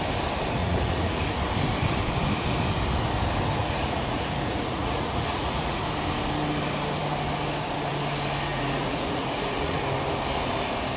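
Steady aircraft engine noise on the flight line: a continuous, even rushing sound, with a faint low hum that comes and goes in the middle.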